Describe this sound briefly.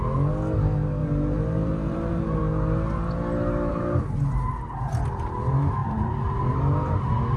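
A roughly 500-horsepower drift car's engine revving up and falling back over and over, with tyres squealing as the car slides, heard from inside the cabin.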